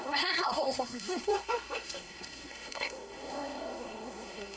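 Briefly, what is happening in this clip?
Six-week-old kitten growling and yowling over food it is guarding.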